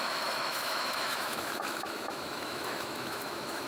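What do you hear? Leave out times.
Insects, such as crickets, giving a steady high-pitched drone, with scattered sharp clicks and knocks.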